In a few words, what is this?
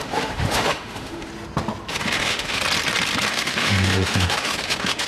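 plastic bag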